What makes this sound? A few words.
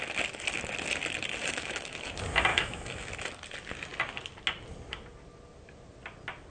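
plastic bag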